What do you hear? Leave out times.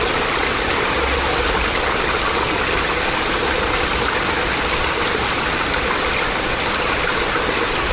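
Small mountain stream flowing steadily with an even, unbroken rush of water.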